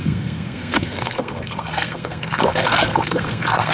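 Muddy, foamy water sloshing and splashing in a basin as a plastic toy is scrubbed and swished by hand, in irregular splashes that grow busier near the end.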